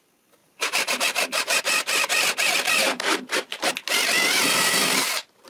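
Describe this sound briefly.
Cordless drill boring with a spiral wood bit into a wooden workbench leg, roughing out a through mortise. The motor's whine wavers with the load and runs in short bursts that stop and start, some of them a quick stutter of trigger pulses.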